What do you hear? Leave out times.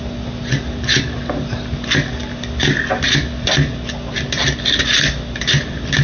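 Small, irregular clicks and ticks from a Ver3 airsoft gearbox being handled: the shell halves are pressed together and the gears worked to check them for play.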